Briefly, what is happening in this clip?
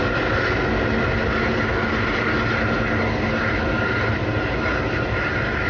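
Jet engines of an Airbus A320 on the ground, running with a steady rush and a high whine.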